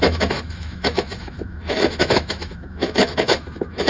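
Kitchen knife slicing a lemongrass stalk thinly on a cutting board: short runs of quick crisp cutting taps, the blade striking the board with each slice.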